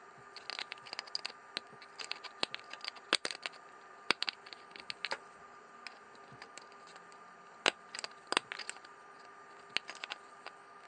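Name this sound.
sheet metal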